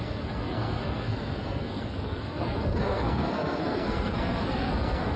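Heavy rain pouring in a strong gusting wind, with the wind buffeting the microphone. The noise grows louder about two and a half seconds in.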